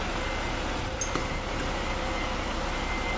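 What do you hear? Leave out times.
Heavy truck diesel engines running steadily.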